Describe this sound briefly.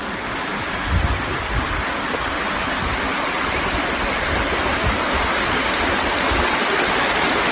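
Shallow mountain river rushing over stones, a steady wash of water that grows gradually louder.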